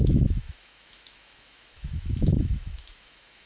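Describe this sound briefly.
Computer mouse clicks and keyboard keystrokes as a web form is filled in, heard as faint sharp ticks. Several louder, dull low thumps come in between.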